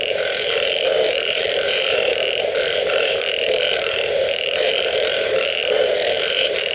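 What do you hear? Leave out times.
Dense chorus of many frogs calling after rain: a steady low drone with rapid, overlapping higher croaks pulsing on top.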